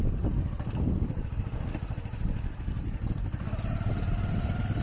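Heavy, uneven low rumble of wind and handling noise on a moving phone microphone. A faint wavering high tone comes in after about three and a half seconds.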